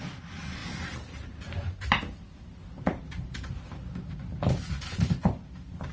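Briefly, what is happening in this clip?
Homemade cardboard-tube drawing machine being pulled and rolled across paper on a wooden board: irregular scraping and rustling with scattered light knocks as the tube bumps and is handled.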